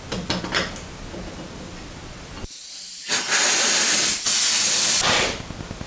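A few light clicks as a bearing is pushed into the tapping head's housing by hand, then two hisses of spray from a pressurised nozzle, each about a second long with a brief break between; the hisses are the loudest sound.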